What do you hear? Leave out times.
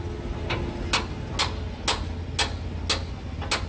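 Hammering.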